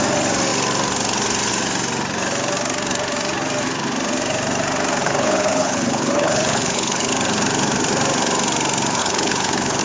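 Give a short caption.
Go-kart engine running as the kart weaves through a cone slalom, its pitch rising and falling again and again as the driver accelerates and lifts off between the cones.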